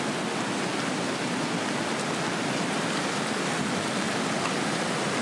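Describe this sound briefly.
Rushing of a river in full flood, a muddy torrent pouring past in a steady, unbroken wash of water noise.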